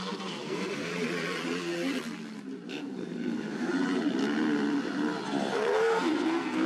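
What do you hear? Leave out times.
Motocross dirt bike engines revving hard and changing pitch as the bikes pass.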